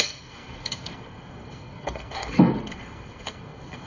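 Metal surge brake actuator handled on a board: a sharp click just after the start, light taps, and a dull knock about two and a half seconds in.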